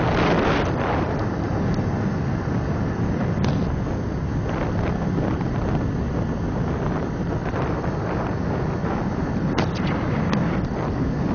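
Loud, steady wind noise on the microphone of a camera carried on a moving bike, with the low noise of the ride underneath.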